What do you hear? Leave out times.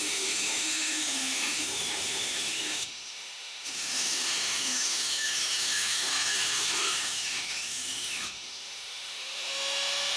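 A few clicks and knocks.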